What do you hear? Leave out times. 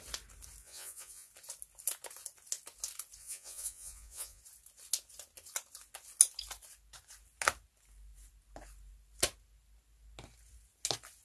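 Hands squeezing, folding and stretching sticky slime mixed with clay, making sharp sticky clicks and pops.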